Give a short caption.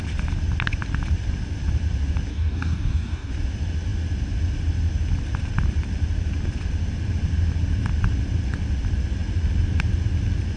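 Steady low rumble of road and engine noise from a car driving on a snowy road, heard inside the cabin, with scattered light clicks and ticks.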